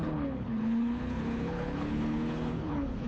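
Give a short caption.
Onboard sound of an LS V8-swapped BMW E30 drifting: the engine revs climb and fall again and again as the throttle is worked through the corners.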